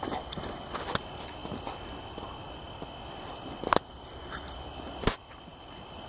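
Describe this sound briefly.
A dog playing with a ball on grass: scattered soft knocks and thumps.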